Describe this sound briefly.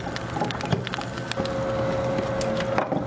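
A machine runs with a steady hum and scattered clicks.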